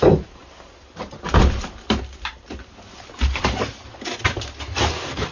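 Footsteps climbing a staircase: a string of irregular thuds and knocks, the loudest about one and a half seconds in.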